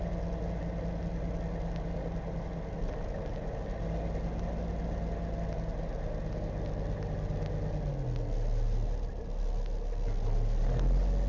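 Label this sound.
truck engine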